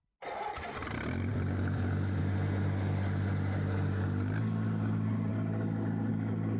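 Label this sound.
tractor engine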